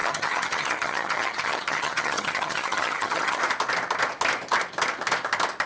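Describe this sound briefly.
Audience applause: a roomful of people clapping steadily.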